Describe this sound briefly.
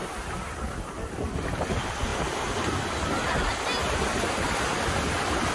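Shallow surf breaking and washing around the pilings under a pier.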